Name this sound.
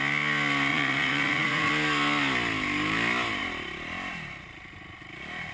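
dirt bike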